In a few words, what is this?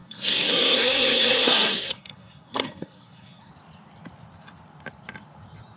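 cordless drill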